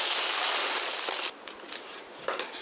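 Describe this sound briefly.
Gift packaging being unwrapped by hand.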